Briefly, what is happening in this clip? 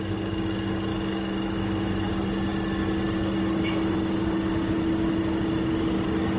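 A Y 8000 diesel shunting locomotive passes with its engine running steadily, hauling loaded steel-coil wagons that roll by after it. The sound grows slightly louder as the wagons go past.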